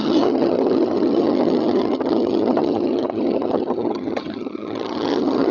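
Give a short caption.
Wind rushing over the microphone of a moving motorcycle.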